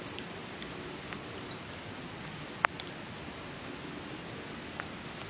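Steady hiss of a snowstorm, with a few faint ticks and one sharp click about three seconds in.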